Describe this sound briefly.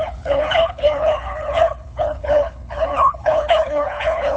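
A pack of beagles baying as they run a rabbit's scent trail.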